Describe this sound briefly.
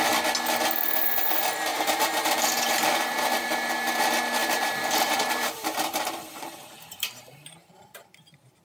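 An angle grinder with a cutoff wheel cutting through a steel part in a vise.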